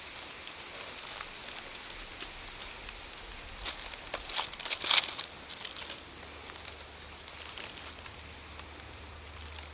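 Dry leaf litter crackling and rustling as a person shifts and handles it, with a brief cluster of louder crackles about halfway through.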